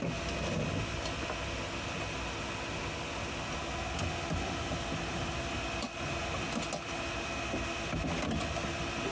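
Metal ammo-can battery box being handled and set down into a floor compartment: a few knocks and scrapes of the can and its cables, the loudest near the end, over a steady machine hum.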